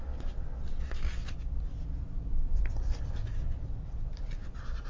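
Glossy booklet pages being turned and handled by hand: soft paper rustling with a few light flicks.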